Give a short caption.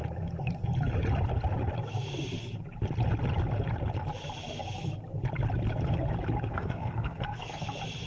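Scuba regulator breathing heard underwater.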